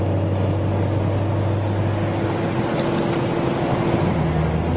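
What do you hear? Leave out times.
Car engine and exhaust heard from inside the cabin while cruising on the road, a steady low drone.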